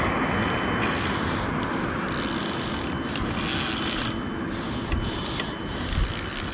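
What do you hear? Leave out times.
Spinning reel working in short spurts while a hooked common carp is played: a high-pitched mechanical whirr of the reel and line, stopping and starting several times.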